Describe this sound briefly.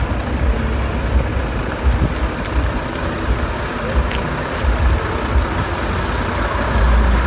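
Heavy trucks' engines running on a show ground.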